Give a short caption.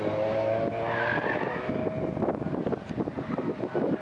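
Volkswagen Scirocco driven hard on an autocross course.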